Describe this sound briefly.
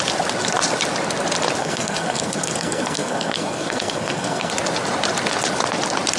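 Wood fire crackling: irregular sharp pops and snaps over a soft steady hiss.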